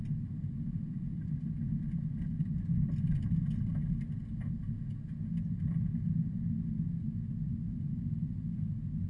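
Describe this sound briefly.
Heavy truck traffic on a highway grade.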